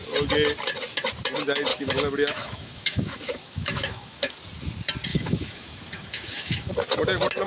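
Perforated metal ladle scraping and clattering against the side and bottom of a large metal pot in irregular strokes as shredded tuna is stirred. The tuna mash sizzles as it fries over the fire.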